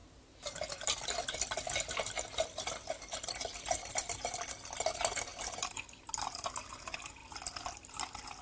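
Rum pouring from a glass bottle in a steady stream into a glass carafe already holding liquid, with a brief break about five and a half seconds in.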